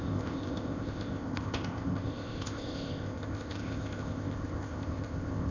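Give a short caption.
Sony TC-K555ESL cassette deck fast-forwarding a test tape: a steady hum from the tape transport.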